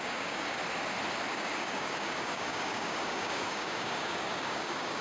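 Mississippi River floodwater pouring through the open bays of a flood-control spillway and churning below it: a steady, loud rushing of turbulent water.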